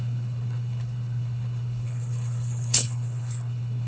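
A plastic hair clip being handled close to the microphone: a soft rustle, then one sharp click as it snaps shut about three seconds in, followed by a fainter small click. A steady low hum runs underneath.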